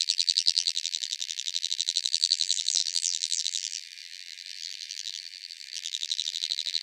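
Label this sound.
insects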